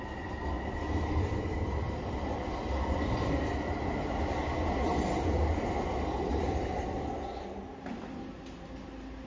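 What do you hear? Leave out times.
SkyTrain trains on elevated track: a train's wheel and running noise.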